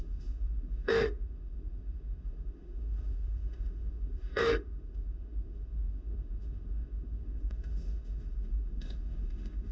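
Whitetail deer grunt call blown twice, two short grunts about three and a half seconds apart, used to draw a buck.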